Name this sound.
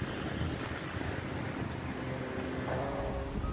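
reversing beeper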